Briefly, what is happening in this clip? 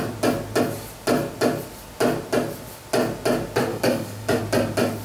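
Pen tip tapping and scraping on an interactive touchscreen display as a word is handwritten.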